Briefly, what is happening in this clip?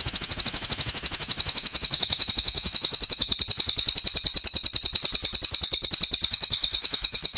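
Crested jay (cililin) calling with a loud, tight, rapid rolling rattle. It comes in three long bouts.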